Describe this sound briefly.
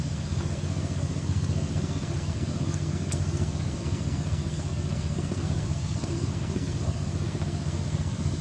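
Steady low mechanical hum under a constant wash of outdoor background noise.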